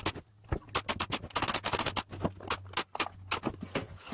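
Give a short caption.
Woodworking assembly in a shop: a long series of sharp clacks and knocks of wood parts being handled and set down.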